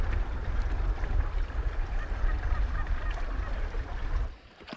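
Loud, rumbling wind buffeting on the microphone, which cuts off suddenly near the end; then a sound that falls steeply in pitch.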